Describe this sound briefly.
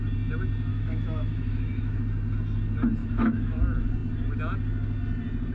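Demolition derby car's engine idling steadily, heard from inside the car.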